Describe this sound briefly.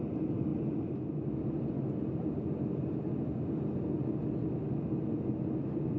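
Steady cabin roar inside a Boeing 747-400 airliner descending on approach: engine and airflow noise heard from a window seat.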